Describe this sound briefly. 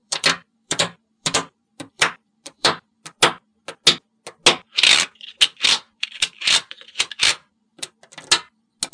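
Small magnetic balls clicking and snapping against each other as layers of them are pressed, shifted and split apart.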